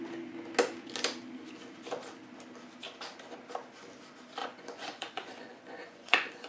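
X-Acto craft knife blade scraping and cutting through the edge of watercolor paper along a cradled wood panel: a string of short scratchy strokes and clicks, the sharpest about a second and a half and a second in and again near the end.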